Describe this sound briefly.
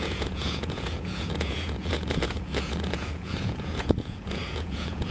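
Riding noise on a camera mounted on a road bicycle: a steady wash of wind on the microphone and tyre rumble on the asphalt.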